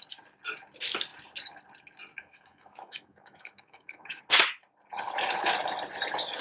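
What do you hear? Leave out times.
Coil whisk scraping and clicking rapidly against the inside of a stainless steel saucepan as pineapple purée is whisked.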